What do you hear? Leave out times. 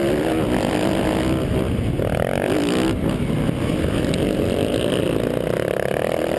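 Motocross dirt bike engine run hard during a race, its pitch climbing under throttle and dropping at each shift or lift of the throttle, over and over.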